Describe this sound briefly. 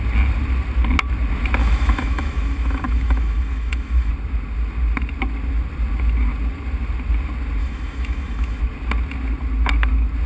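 Wind rushing and buffeting over a camera mounted on a hang glider's wing in flight, a steady low rumble with a few sharp clicks now and then.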